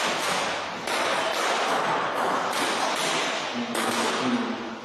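Table tennis ball bouncing: several sharp clicks about a second apart, echoing in a large gym hall.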